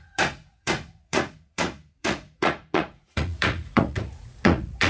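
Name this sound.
hammer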